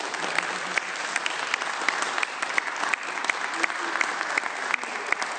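A small group clapping, with one close clapper's sharp claps standing out about three times a second over the denser applause.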